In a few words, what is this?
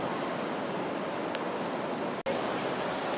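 wind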